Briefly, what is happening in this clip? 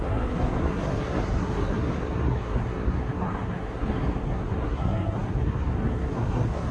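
Wind rushing over the microphone of a camera on a moving bicycle, a steady low rumble throughout.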